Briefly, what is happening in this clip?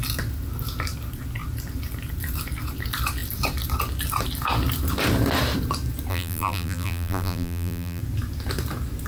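A six-week-old puppy chewing a raw, bone-in chicken wing.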